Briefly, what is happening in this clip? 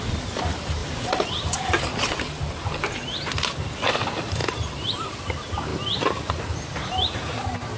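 A metal spoon clinking and tapping against a metal pot and a wooden chopping board, in scattered sharp clicks. Birds chirp repeatedly in the background, in short rising notes.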